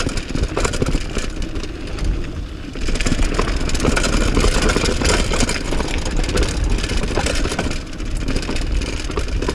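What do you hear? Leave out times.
Mountain bike descending fast on a dirt and rock trail: tyres rolling and crunching over the gravel, the bike rattling over bumps, and wind buffeting the action camera's microphone.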